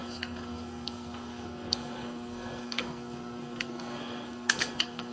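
Light metallic ticks and clicks of an adjustable wrench being fitted to a nut on a steel grinding fixture: a few scattered taps, then a short cluster near the end, over a steady low hum.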